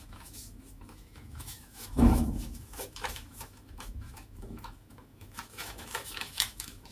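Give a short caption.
A sheet of paper being folded and creased by hand into an origami model: faint rustling and crisp crackles in irregular clusters.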